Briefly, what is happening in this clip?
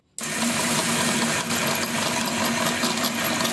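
Dry instant-noodle blocks crackling and clicking as they are broken and pushed into a steel meat grinder's hopper.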